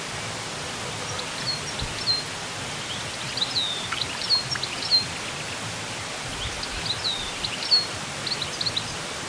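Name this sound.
songbird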